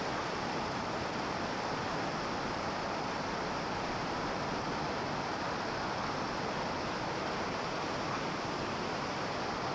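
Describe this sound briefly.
Shallow creek running over cobbles and riffles: a steady rush of flowing water.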